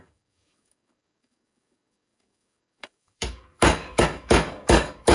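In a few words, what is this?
hammer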